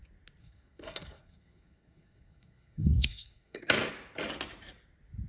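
Scissors snipping through yarn in a few short cuts, with a couple of dull knocks from handling.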